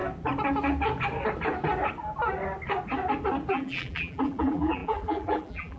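Aseel chickens clucking in a wire cage: a steady run of short clucks, one after another.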